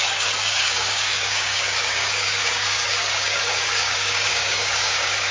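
Bath tap running a steady stream of water into a bathtub as the bath is filled, with a low steady hum beneath it.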